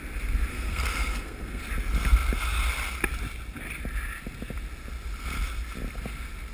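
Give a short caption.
Skis swishing over snow through a run of turns.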